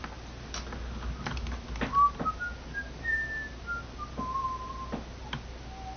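A man whistling a short tune of single pure notes that climb and then fall back in pitch, with a few scattered clicks of keyboard keys.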